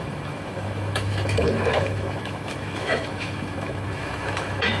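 Metal slotted skimmer clinking and scraping against the side of a pot as sweet potato chunks are stirred in bubbling oil and sugar: a few sharp clinks, the loudest two in the second half, over a low steady hum.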